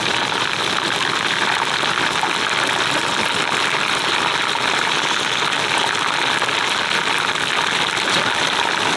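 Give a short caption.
Hot oil sizzling and crackling steadily as battered meat deep-fries in an aluminium mess tin.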